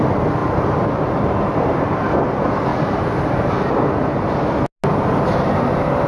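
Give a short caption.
Steady, loud machinery noise from a running high-frequency (radio-frequency) edge glue press in its heating cycle, among other factory machines.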